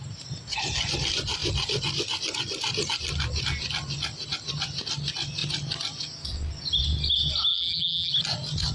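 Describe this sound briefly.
A hand tool's metal blade digging and scraping soil around the roots of a serut (Streblus asper) bonsai stock growing on rock. A few sharp knocks come first.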